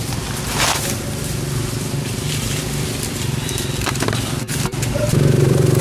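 Low background hum with a brief rustle and a few sharp clicks, then about five seconds in a loud engine cuts in suddenly and runs steadily with a fast flutter.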